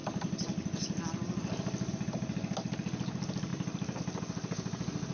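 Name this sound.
engine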